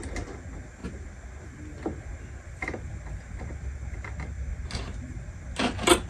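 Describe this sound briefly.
Scattered light clicks and taps of a small hand tool and plastic parts being handled on an RC truck's front wheel and suspension.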